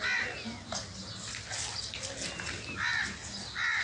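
Three short animal calls: one just after the start and two close together near the end, with faint bird chirps in between.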